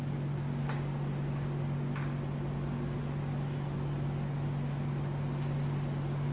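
A steady low machine hum, with a few faint short scrapes of a small carving knife shaving a block of dental carving wax, about a second and a half and two seconds in.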